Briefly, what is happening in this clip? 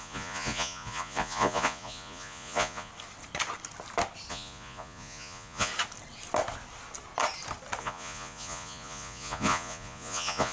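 Hands kneading and pressing oiled martabak dough in a plastic bowl.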